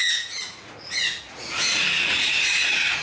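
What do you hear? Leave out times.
Parrots screeching: several long, harsh, loud calls in a row with short gaps between them.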